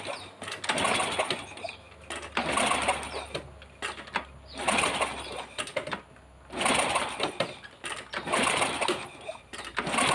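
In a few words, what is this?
motorcycle engine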